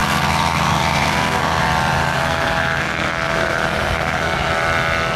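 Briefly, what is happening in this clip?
Paramotor engine and propeller running, its pitch and loudness sliding up and down several times.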